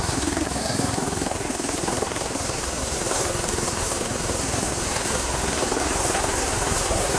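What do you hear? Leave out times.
HAL Dhruv twin-turbine helicopter hovering low and landing, its rotors beating steadily.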